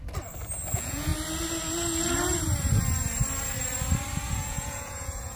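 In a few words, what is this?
RC aircraft motor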